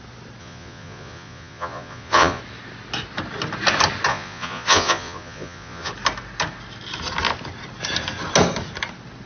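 Hands installing a processor and its metal heatsink on a desktop PC motherboard: scattered light clicks and taps, starting about one and a half seconds in, with the sharpest click near the end.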